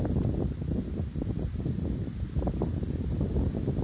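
Wind buffeting the microphone, a heavy uneven low rumble, with a few faint short scrapes of a knife blade on a branch's bark.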